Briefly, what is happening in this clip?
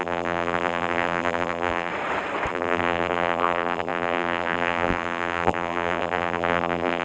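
Sea surf washing on a rocky shore, mixed with wind on the microphone.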